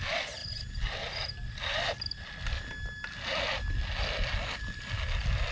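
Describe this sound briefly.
Radio-controlled truck crawling over a pile of loose stones: a thin, steady whine from its motor and gears, with irregular bursts of grinding and clattering as the tires scrabble on the rocks.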